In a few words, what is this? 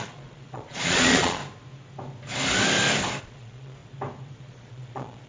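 sewing machine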